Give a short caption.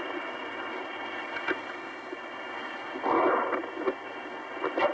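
Apollo 10 spacecraft audio tape with no voices: a steady, thin, muffled hiss with a few faint steady tones in it. It is broken by short crackles and noisy bursts.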